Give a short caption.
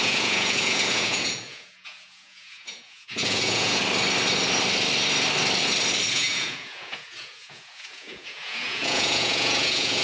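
Compressed-air paint spray gun hissing as it sprays wood finish, in three bursts.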